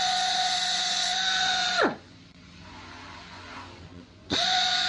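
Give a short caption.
Pneumatic belt sander running with a steady high whine.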